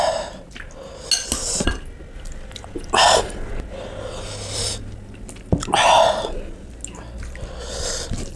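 Close-miked eating sounds: chewing and several short, loud wet mouth noises, with a few sharp clicks of a metal spoon knocking against a glass bowl of mutton curry.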